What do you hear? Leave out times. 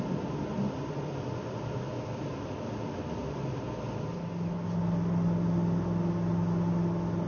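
Steady outdoor background noise with a low mechanical hum.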